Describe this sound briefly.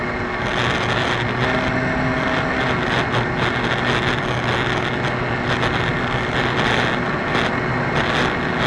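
Electric RC airplane's motor and propeller running steadily in flight, heard from the camera on board with a constant tone over wind rushing across the microphone.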